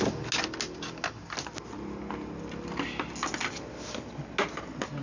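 Hard plastic clicking and tapping at irregular intervals, busiest in the first two seconds: a toy basketball figure and a loose piece being handled and fitted together.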